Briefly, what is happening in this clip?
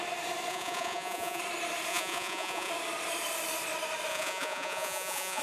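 Washington Metrorail subway train arriving in an underground station: a steady rumble with a motor whine that falls in pitch as the train slows.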